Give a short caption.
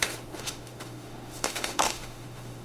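Tarot cards being shuffled and handled by hand.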